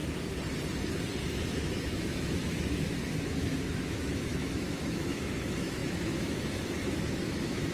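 Loaded coal gondola wagons of a freight train rolling past on the rails, a steady low rumble of wheels on track with a hiss above it.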